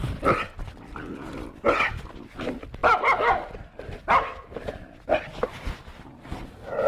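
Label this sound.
puppy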